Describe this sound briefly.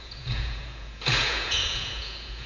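Squash rally.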